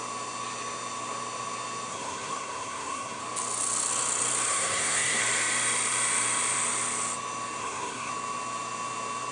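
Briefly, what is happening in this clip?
Small lathe motor running with a steady whine.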